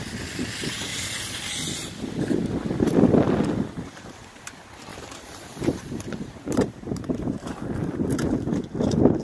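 Wind buffeting the microphone in gusts, with a few short crunches.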